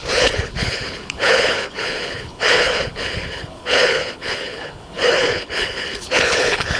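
A police officer's heavy, rapid breathing close to the body-worn camera microphone, about one breath a second. It is the hard breathing of a man under stress right after an exchange of gunfire.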